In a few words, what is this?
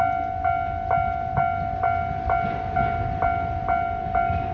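level crossing, train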